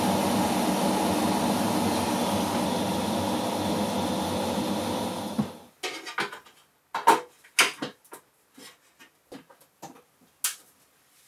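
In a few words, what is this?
hot air station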